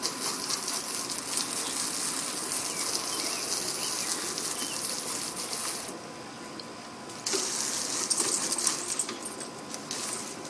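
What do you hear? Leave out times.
Garden hose pistol-grip spray nozzle hissing as its spray splatters onto a wet wooden deck and into the dogs' mouths, with a couple of short louder splashy bursts.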